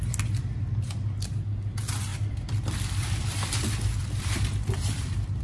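Red amaranth stems snapping and leaves being stripped and rustled by hand, in a series of short crisp snaps and rustles, busiest in the middle. A steady low hum runs underneath.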